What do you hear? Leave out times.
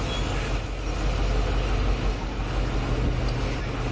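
A bus's diesel engine running close by, a steady low rumble.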